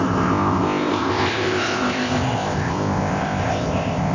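A car engine revving up, its pitch rising over the first second or so and then holding nearly steady at higher revs.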